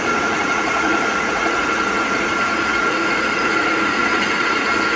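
Milling machine running steadily with its spindle turning a drill-rod gauge: an even motor hum with a constant thin whine.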